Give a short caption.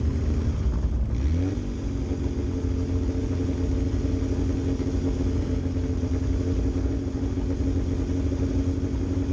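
Classic Formula Ford's 1.6-litre Ford Kent four-cylinder engine heard from the cockpit, idling on the starting grid with a few brief throttle blips.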